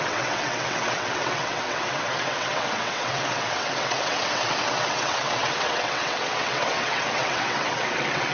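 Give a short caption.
Several electric model railway trains running on their circuits at once, making a steady, continuous whirring and rushing noise of small motors and wheels on track.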